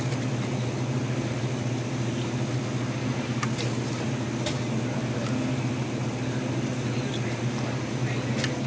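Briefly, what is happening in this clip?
Steady low hum of convenience-store equipment, with occasional faint clicks and clatters.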